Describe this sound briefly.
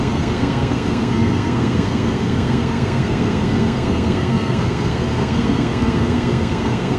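A steady mechanical drone with a faint high whine running through it, unchanging throughout.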